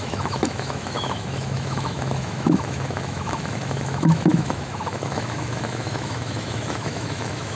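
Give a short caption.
Bare feet and hands moving through wet mud and shallow water, with a steady light patter and squelch.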